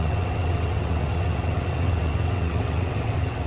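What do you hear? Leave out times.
Taylorcraft light aircraft's piston engine and propeller droning steadily in cruise flight, heard loud from inside the small cockpit.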